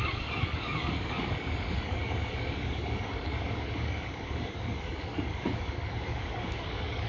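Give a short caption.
Class 153 diesel railcar's underfloor engine running steadily as the unit draws away, a low rumble.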